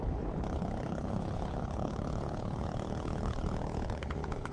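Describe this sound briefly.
Mini bike's small engine running at road speed, its pitch rising and falling as the throttle changes, with heavy wind rush on a chin-mounted helmet camera.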